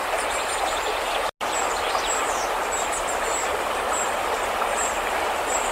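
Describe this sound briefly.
Steady outdoor background hum with high, thin chirps repeating throughout.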